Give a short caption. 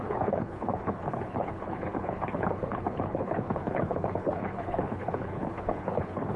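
Horse teams' hooves and wagon wheels clattering with harness rattling: a dense, continuous rattle of a horse-drawn wagon train on the move.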